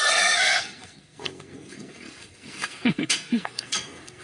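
A domestic pig squeals loudly for about the first second while being herded for loading. After that come a couple of short, falling grunts and scattered knocks.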